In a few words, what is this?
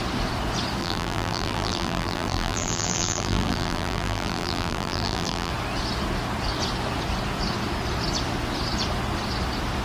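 ambient noise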